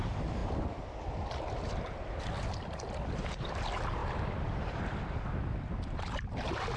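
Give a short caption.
Surf washing in over shallow water with wind buffeting the microphone, and a few short splashes as an arm holds a snook in the shallow water.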